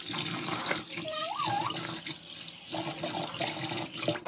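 Tap water running into a steel pot in a stainless-steel sink as raw chicken pieces are washed by hand, the water splashing over them. There is a sharp click near the end.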